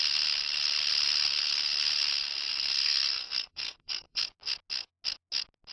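Rattlesnake's tail rattle buzzing: a steady high buzz that breaks up, a little past halfway, into short separate rattles about three or four a second before stopping. It is the snake's warning rattle.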